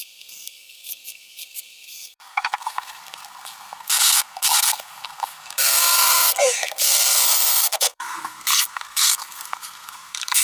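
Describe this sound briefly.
Power drill driving decking screws into the platform boards, heard as bursts of whirring among dense clicks and knocks from the woodwork.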